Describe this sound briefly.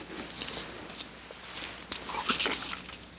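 Crisp crackling and clicking of wafer ice cream cones being handled and pressed together close to the microphone.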